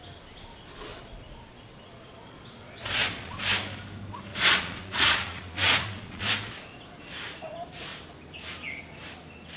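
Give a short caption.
Outdoor rural ambience.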